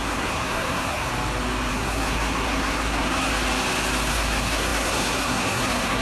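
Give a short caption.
Street-washing truck's engine running as it comes closer, growing gradually louder.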